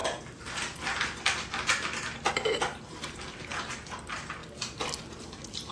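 Fork clinking and scraping against a plate as a cake sample is cut and scooped up, a run of short, light clicks and scrapes.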